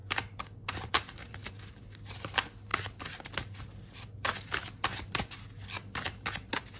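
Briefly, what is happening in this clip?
A tarot deck being shuffled by hand, overhand style: a continuous run of soft, irregular card flicks and slaps as packets of cards drop from one hand to the other. A steady low hum sits underneath.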